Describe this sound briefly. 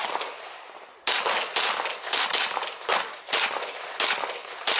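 Rapid pistol fire from a compensated race pistol, about fifteen shots in all.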